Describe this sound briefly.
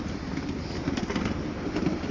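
7.5-inch-gauge miniature train riding along its track: a steady rumble and clatter of the cars on the rails.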